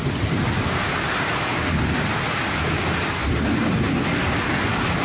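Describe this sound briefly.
Steady rain falling on the trees, with thunder rumbling.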